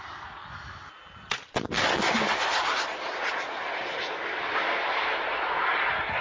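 Anti-tank guided missile fired from a tripod launcher: two sharp bangs about one and a half seconds in, a quarter second apart, as it launches, then a long loud rushing noise from its motor.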